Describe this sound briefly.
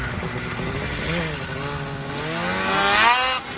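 Two-stroke snowmobile engines revving up and down as the sleds accelerate through snow, their pitch rising and falling sharply.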